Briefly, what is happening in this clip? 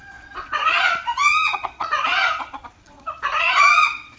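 A flock of Ayam Cemani chickens clucking almost without pause, many short calls overlapping.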